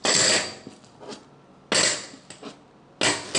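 Metal coin pattern weights clinking as they are picked up and set down on each other and on the table: three main sharp clinks about a second apart, each with a brief metallic ring.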